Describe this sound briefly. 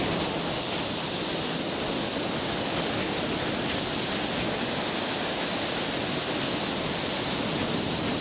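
Ocean surf: waves breaking and washing up the beach, a steady rushing noise without let-up.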